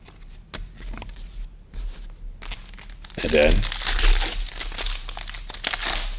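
A 2022 Select football card pack's wrapper torn open and crinkled, loudest from about three to six seconds in, with light clicks of cards being handled before it.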